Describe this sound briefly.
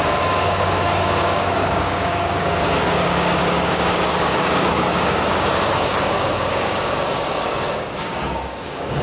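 Richpeace automatic sewing machines running on a factory floor.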